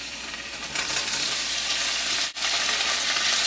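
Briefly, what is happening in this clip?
Paneer cubes shallow-frying in hot oil in a stainless steel saucepan.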